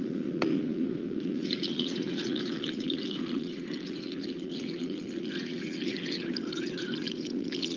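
Water poured in a thin stream onto a block of dry instant ramen noodles in a plastic container, starting about one and a half seconds in and stopping abruptly shortly before the end.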